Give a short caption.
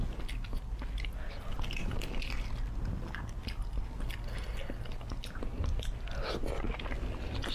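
Close-miked crackling of eggshell being peeled and picked off a boiled egg by hand, mixed with mouth sounds of chewing the egg, as a steady run of small clicks.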